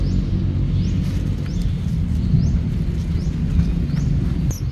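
A bird calls over and over with short rising chirps, about one every half-second, over a steady low hum. A brief high squeak comes near the end.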